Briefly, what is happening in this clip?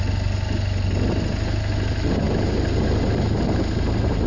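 Motorcycle engine running at low road speed.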